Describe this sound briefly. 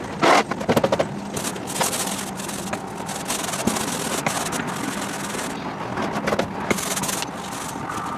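Light scrapes and scattered knocks of a mini paint roller working primer onto a fibreglass boat floor.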